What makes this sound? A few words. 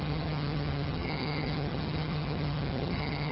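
breathing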